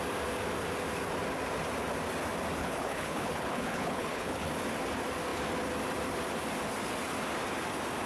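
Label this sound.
factory machinery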